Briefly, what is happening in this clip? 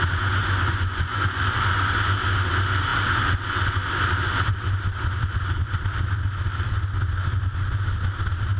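Yamaha XT 660 X's single-cylinder four-stroke engine running steadily while riding, mixed with a constant rush of wind on the microphone.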